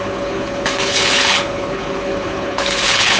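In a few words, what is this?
arc welder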